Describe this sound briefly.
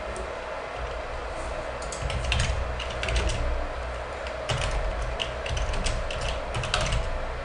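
Typing on a computer keyboard: faint, irregular keystrokes coming in short runs, over a low steady hum.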